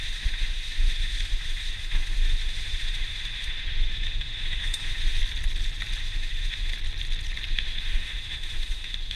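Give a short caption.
Tyres of a GT Outpost Trail mountain bike rolling steadily over a leaf-strewn forest track: a continuous hiss with scattered small clicks and crackles, over a low wind rumble on the chest-mounted camera's microphone.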